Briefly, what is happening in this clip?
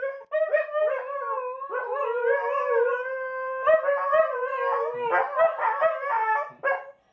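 Siberian husky howling: long drawn-out howls that waver and slide in pitch, broken by a few short pauses.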